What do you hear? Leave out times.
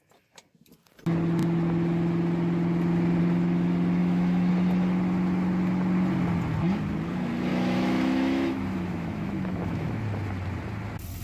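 Ford 5.0-litre Windsor V8 warming up after a cold start: after a brief near-silent gap it runs at raised revs with a steady drone.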